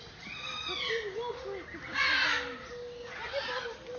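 Harsh animal calls: a pitched, arching call about half a second in, then a loud, rasping squawk a little past the middle and a shorter one near the end.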